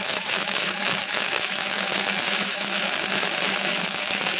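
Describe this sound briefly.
Arc welding on the steel loader bucket.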